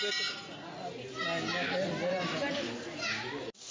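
Children's voices and people talking and calling over one another, with a bell ringing briefly in the first half-second. The sound cuts off abruptly just before the end.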